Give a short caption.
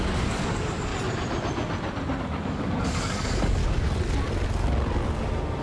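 Military helicopter flying low overhead with loud, steady rotor and engine noise.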